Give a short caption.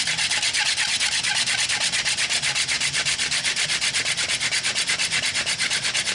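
Wooden hand-drill spindle spun back and forth between the palms, its tip grinding in the notch of a wooden fireboard to make friction-fire dust.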